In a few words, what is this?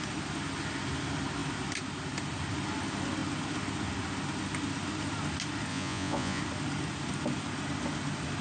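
phone housing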